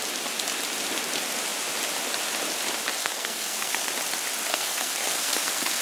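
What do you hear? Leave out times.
Heavy rain falling steadily, a dense hiss full of small raindrop ticks, over the wash of heavy storm surf.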